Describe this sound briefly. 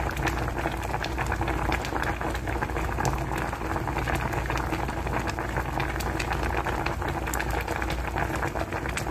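Shrimp and vegetable soup boiling in a pot: a steady, dense bubbling with many small pops.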